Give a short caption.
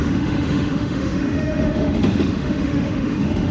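Double-stack intermodal well cars rolling past: a steady rumble and rattle of steel wheels on the rails, with irregular clicks as the wheels cross the track joints.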